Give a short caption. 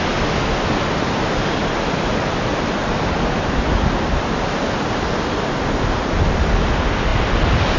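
Loud, steady roar of breaking surf mixed with wind on the microphone.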